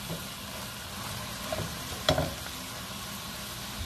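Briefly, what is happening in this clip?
Sliced yellow onions sizzling as they sauté in oil in a stainless-steel pan, stirred with a wooden spoon.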